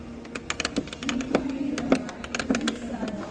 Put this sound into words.
Sound effects > Objects / House appliances
WNDWHdwr-Samsung Galaxy Smartphone, MCU Window with Compliant Handle, Crank Open, Close Nicholas Judy TDC
A window with compliant handle cranking open and closed. Recorded at The Home Depot.
close, compliant, crank, foley, handle, open, Phone-recording, window